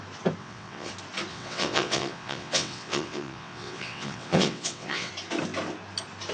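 Irregular knocks and clatters as a Nigerian dwarf goat is handled onto a metal milking stand, its hooves and the steel frame rattling on the mesh platform; the loudest knock comes about four and a half seconds in.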